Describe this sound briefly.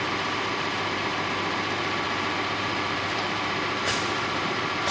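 Automated solar panel assembly line running: a steady machine hum and whine, broken by sharp clicks and short hisses of compressed air from its pneumatic actuators.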